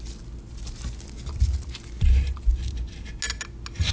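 Handling noise from lab glassware: a couple of soft thumps and then a sharp light clink as a water-filled graduated cylinder is picked up and tilted.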